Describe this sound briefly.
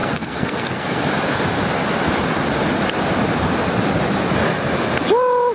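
Storm waves from the lake crashing against a concrete seawall, with spray and wind buffeting the microphone in a loud, continuous rush.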